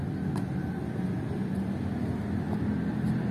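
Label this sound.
ambience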